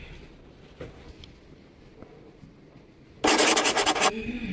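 A short burst of rapid, rough rubbing, under a second long, about three and a half seconds in: a towel scrubbing wet hair dry.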